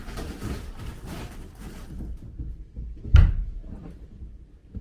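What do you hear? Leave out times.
Cats scuffling and scrabbling on carpet while play-fighting.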